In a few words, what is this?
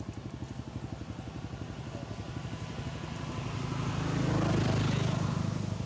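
vehicle engine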